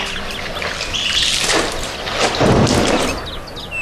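Clothes being washed by hand in a large metal basin: water sloshing and splashing as the cloth is worked, with a heavier splash a little before three seconds in. Birds chirp in the background.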